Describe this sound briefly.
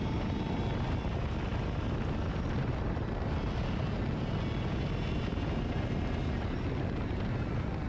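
KA100 two-stroke kart engine running hard at high revs.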